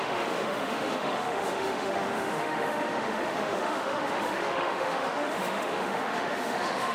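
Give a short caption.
Dogs barking and yipping over steady crowd chatter.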